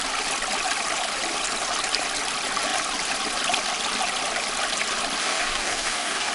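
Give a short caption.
Small rocky stream flowing, its water splashing in little cascades over boulders, steady throughout.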